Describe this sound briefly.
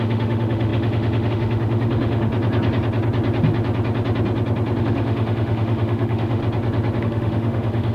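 A steady low mechanical hum, unchanging throughout.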